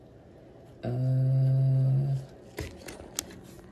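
A man's low, steady hum, a thoughtful "hmm" held for over a second, followed by a few faint clicks of a coin being handled under a microscope.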